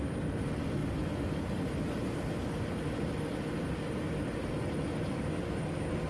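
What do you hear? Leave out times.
Semi truck's diesel engine and tyre noise heard from inside the cab at steady highway speed.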